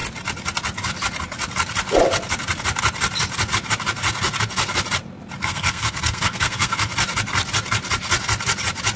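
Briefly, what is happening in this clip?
Carrots being grated on a stainless-steel box grater.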